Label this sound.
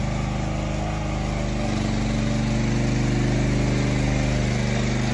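feeding cart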